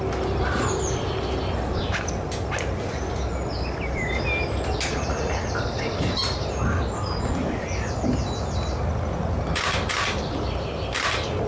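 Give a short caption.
Camera shutter clicking a few times, mostly in quick pairs, over a quiet outdoor background with faint bird chirps.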